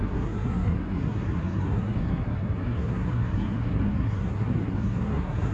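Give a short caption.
Steady road-traffic rumble.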